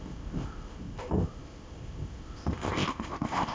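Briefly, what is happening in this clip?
Camera being picked up and carried by hand.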